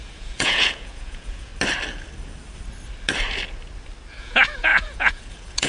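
Four shotgun blasts at uneven intervals, each with a short echo, from hunters firing at eider ducks over the sea. Between the third and fourth shot come three short cries.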